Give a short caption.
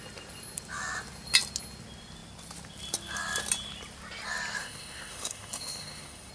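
Crab curry boiling in an aluminium pot, with a few sharp clinks as crab pieces and a steel bowl are handled. A crow caws a few times in the background.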